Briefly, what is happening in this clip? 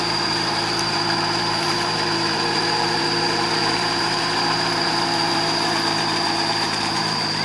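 Small diesel compact tractor running steadily under load as it drags a levelling board through a flooded rice paddy on cage wheels.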